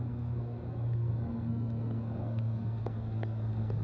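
Gusty wind and rain under a steady low mechanical hum, which dips slightly in pitch about one and a half seconds in, with a few sharp ticks.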